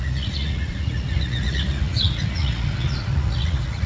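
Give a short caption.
Small birds chirping and calling throughout over a steady low rumble.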